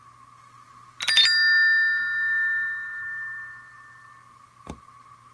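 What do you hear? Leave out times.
Apple Watch end-of-session chime for the Breathe app.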